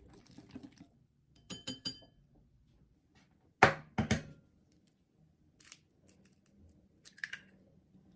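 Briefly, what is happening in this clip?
Kitchen handling sounds of glass bowls and a plastic egg separator: scattered clicks and clinks.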